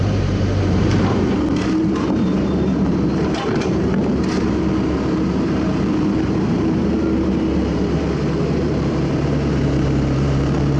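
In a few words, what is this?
excavator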